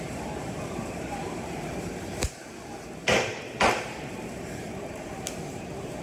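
Two short bursts of MIG welding arc crackle, about three and a half and four seconds in, from short tack welds on sheet metal, preceded by a single sharp click, over a steady shop hum.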